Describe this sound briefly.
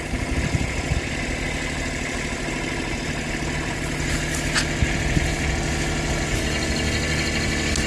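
Compact loader-backhoe tractor's engine idling steadily, with a few light knocks over it.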